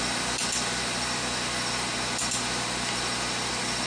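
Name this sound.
computer mouse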